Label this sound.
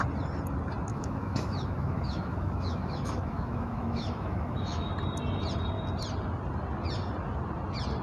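bird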